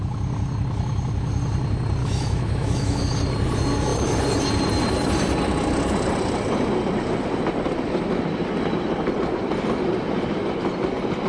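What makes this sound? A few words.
diesel locomotive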